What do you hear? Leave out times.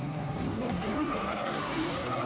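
Supercars, Lamborghinis among them, accelerating hard away one after another. The engines rev up through the gears, each climb in pitch dropping back sharply at the upshift.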